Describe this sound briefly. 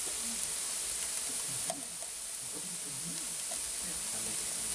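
Socca (chickpea-flour batter) sizzling in its metal pan on the floor of a wood-fired oven: a steady high hiss, with scattered crackles from the burning wood.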